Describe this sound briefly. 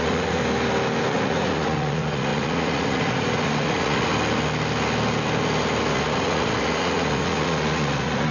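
Engine and propeller of a Mudry CAP 10 aerobatic plane, a four-cylinder Lycoming, running through aerobatic manoeuvres.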